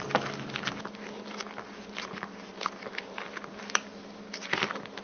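Soft green squishy stress ball being squeezed and kneaded in the hands: faint, irregular crackling and squishing clicks.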